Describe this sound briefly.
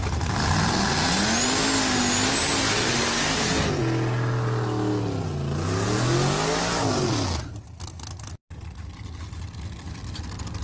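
Drag-racing Fox-body Mustang's engine running with a loud, steady low drone.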